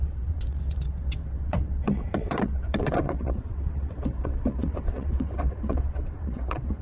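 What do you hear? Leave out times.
Metal clinks and rattles of a socket wrench and the loosened battery hold-down bolt being worked by hand in a plastic battery compartment.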